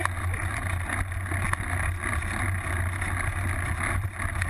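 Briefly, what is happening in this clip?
Full-suspension mountain bike riding over a grassy trail, heard from a seatpost-mounted camera: a steady loud rumble of rolling and air noise with grass brushing against the bike, and a few sharp knocks.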